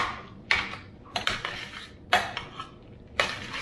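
A spoon knocking and scraping against a metal roasting pan as chunky potato salad is folded together with sauce. There are about five strokes, each starting sharply and then fading.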